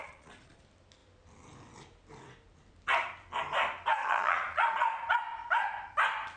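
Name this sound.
dog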